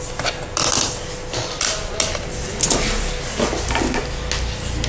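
Several sharp clicks and taps from multimeter probes and small tools being handled on a hard workbench, the loudest about half a second in, then more at roughly one-second spacing.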